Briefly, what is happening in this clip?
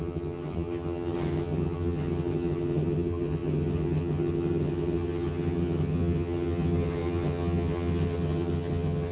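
Small passenger ferry's engine running at a steady, low drone, with the wash of the water under it.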